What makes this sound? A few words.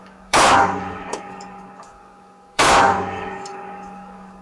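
pistol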